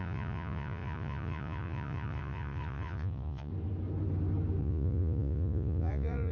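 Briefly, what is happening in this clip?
Dirt-track crate race car's engine running hard at high revs, heard from inside the cockpit.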